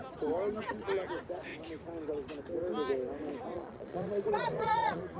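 Several people talking at once, a chatter of voices with no single clear speaker.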